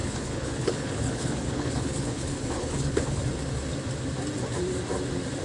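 A motor vehicle running, a steady low rumble of engine and road noise.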